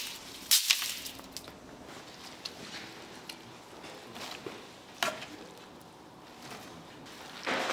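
A few sharp knocks near the start and one about four and a half seconds in, then a longer rustling scrape near the end, over low background noise.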